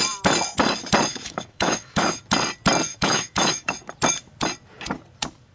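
Stone pestle pounding green chilies in a heavy stone mortar: sharp, even strokes of stone on stone at about three a second, crushing the chilies for a chili sauce.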